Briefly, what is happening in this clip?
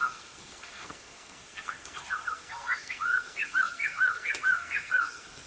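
High-pitched animal calls.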